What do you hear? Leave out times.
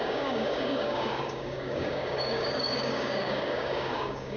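Many children talking at once in a room, over a steady low electrical hum.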